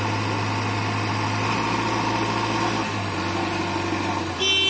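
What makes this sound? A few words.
diesel engine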